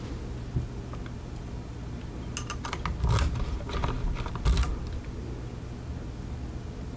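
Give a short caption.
Light metallic clicks and small rattles from a Clavis F22 lock and picking tools being handled: scattered single clicks.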